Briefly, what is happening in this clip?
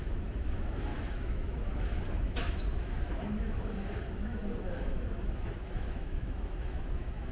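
Steady low rumble of subway-station machinery and trains, heard from a moving escalator, with faint background voices.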